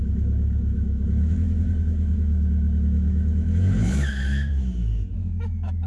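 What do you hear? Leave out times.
Engine of a 1996 Nissan Hardbody pickup running and revving as the truck is driven on its freshly installed stage 2 clutch, its pitch rising and falling.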